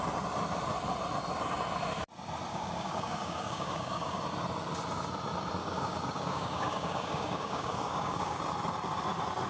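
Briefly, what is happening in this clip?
Homemade used-oil stove burner running at full flame, a loud, steady rushing noise of the burning oil and air.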